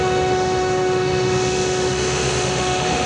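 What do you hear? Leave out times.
BNSF diesel-electric freight locomotives working around a tight curve: a steady low engine drone with a sustained whine on top.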